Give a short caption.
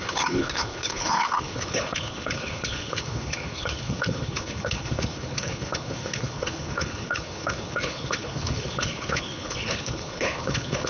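Pomegranate seeds being crushed wet in a stone mortar with a wooden pestle, and pulp being worked in a perforated steel colander over a pot.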